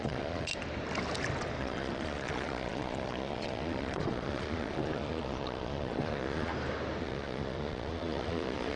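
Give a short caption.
Steady low drone of a passing lake freighter, over the wash of water and wind.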